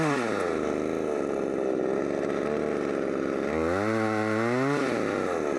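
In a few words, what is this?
chainsaw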